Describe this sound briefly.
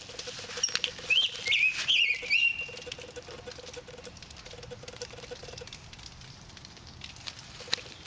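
Steady pattering of water dripping in the sunshine just after a hailstorm, made of many small scattered drips.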